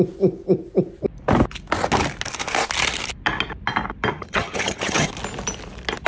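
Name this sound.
candy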